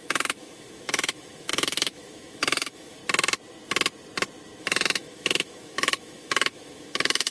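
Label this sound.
nail gun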